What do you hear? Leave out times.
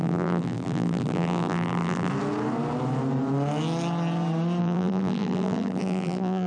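Several bilcross race cars racing past together, their engines revving up and down as the drivers accelerate and lift through the corners.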